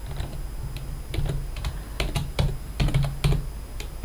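Computer keyboard being typed on: an uneven run of separate key clicks.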